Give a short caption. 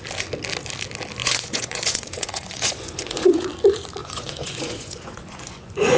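Plastic chocolate-bar wrappers crinkling and tearing as they are bitten and pulled open with the teeth, mixed with crunching and chewing.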